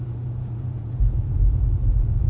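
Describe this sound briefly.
Orange-handled scissors snipping through four folded layers of extra-loft batting, one short crisp snip after another at uneven intervals.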